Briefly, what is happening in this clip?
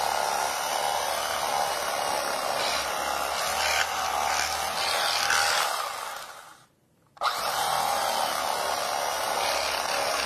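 Cuisinart electric knife running, its motor whining as the reciprocating serrated blades saw through a loaf of crusty bread.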